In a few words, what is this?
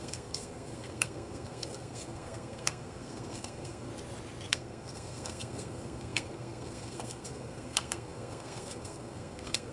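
playing cards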